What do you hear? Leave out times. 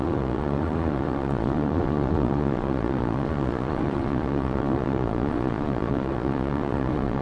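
Road noise inside a car cruising at a steady 60 mph on a motorway: a low, even rumble with a faint steady hum underneath.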